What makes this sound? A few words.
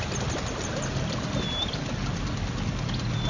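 boat engine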